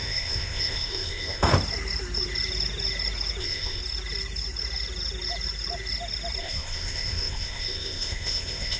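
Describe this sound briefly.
Night insects calling steadily.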